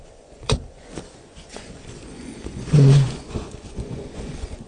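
Clicks and rustles of a bolt-action rifle being handled as a shooter settles in behind it: two sharp clicks in the first second. About three seconds in comes one short, low grunt.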